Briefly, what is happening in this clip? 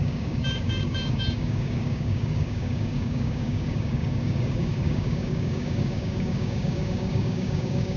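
John Deere combine running while harvesting corn and unloading into a grain cart: a loud, steady machinery rumble with engine hum.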